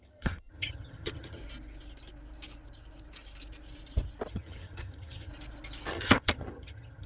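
Rustling, small clicks and a few sharp knocks from handling a flexible stainless-steel exhaust pipe as it is fitted to a diesel heater's exhaust outlet, over a steady low hum.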